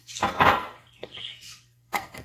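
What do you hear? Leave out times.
Clatter of kitchen plastic as a blender jar, its lid and a small cup are handled and set down, a string of light knocks and clicks.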